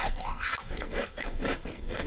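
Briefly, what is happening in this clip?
Close-miked eating: a person bites into and chews crunchy chocolate balls, with rapid, irregular crunches and wet chewing clicks going on all the way through.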